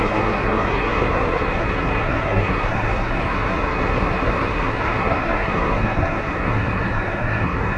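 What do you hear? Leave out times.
Honda CRF250L's single-cylinder engine, fitted with an aftermarket PowerBox header, running under way with wind noise.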